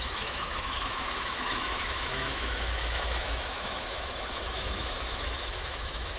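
Small live-steam garden-railway locomotive running on 16mm-gauge track. A quick run of exhaust puffs comes about half a second in, then a steady soft steam hiss.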